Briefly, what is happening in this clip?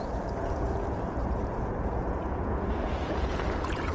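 Water swishing and sloshing around waders as a person wades through a shallow lake, with short rising bird chirps now and then.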